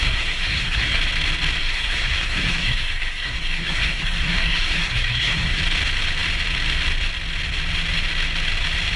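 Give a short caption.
Nissan Skyline R34 cruising at a steady highway speed, heard from a camera mounted on the outside of the car: a constant engine hum under steady road and wind noise, with no revving or gear changes.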